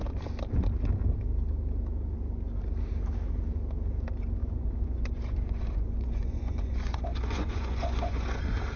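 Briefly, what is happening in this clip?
Paper takeaway bag rustling and crinkling as it is handled, with a few sharp clicks, over a steady low hum inside a car.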